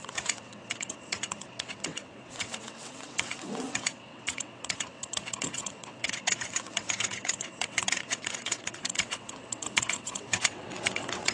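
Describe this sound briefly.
Computer keyboard keys pressed rapidly and unevenly during game play.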